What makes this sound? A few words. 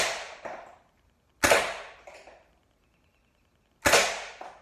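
pellet pistol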